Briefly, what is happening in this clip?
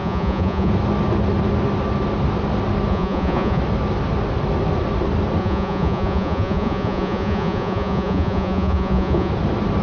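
Cabin running sound of a Tobu 6050 series electric motor car at steady speed. Its TM-63B traction motors and gearing give a steady-pitched whine over the rumble of wheels on rail, with a few short thumps.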